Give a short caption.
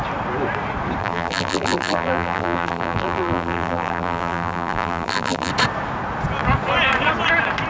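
Distant voices of rugby players and spectators calling across an open pitch.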